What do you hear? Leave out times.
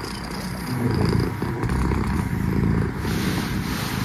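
A cream-coloured longhaired cat purring steadily while its chin and neck are stroked.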